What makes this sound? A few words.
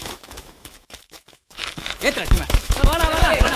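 football players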